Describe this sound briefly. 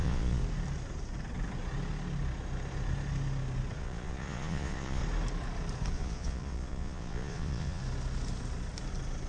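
A 4x4 vehicle running, a low engine and road rumble.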